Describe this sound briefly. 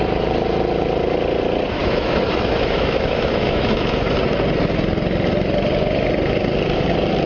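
Gas-powered go-kart engine running at racing speed, repeatedly accelerating.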